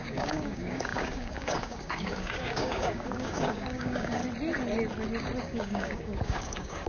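Indistinct chatter of several people talking, with a few short sharp taps scattered through it; the loudest taps come near the end.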